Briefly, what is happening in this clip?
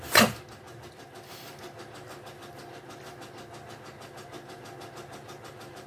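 A steady, faint machine-like noise with a rapid, even rhythm runs throughout.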